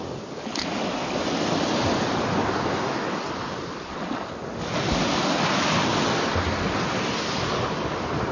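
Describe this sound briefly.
Small sea waves breaking and washing up the beach.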